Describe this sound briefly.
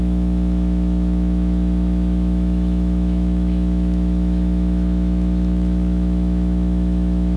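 Steady electrical buzz on the emergency alert broadcast audio: a stack of low, unchanging tones over a faint hiss.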